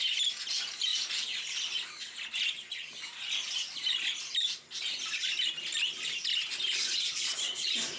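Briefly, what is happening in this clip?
A flock of budgerigars chattering without a break, a dense mix of quick chirps, warbles and squawks.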